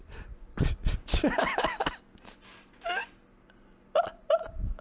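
A man's voice in a few short wordless bursts, the loudest a second or two in and briefer ones near the end, over a faint steady hum.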